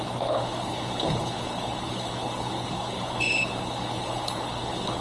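Multimeter in continuity mode giving one short high beep, about three and a half seconds in, as its probes bridge a pin of a homemade XLR cable: the beep signals an unbroken connection. Light clicks of the probe tips against the metal connector come earlier.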